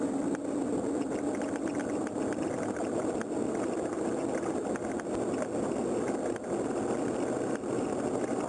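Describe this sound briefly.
Wooden soapbox car rolling fast downhill on asphalt, heard from its onboard camera: a steady rumble of wheels and rushing wind, with a hum that rises slowly as the car gathers speed.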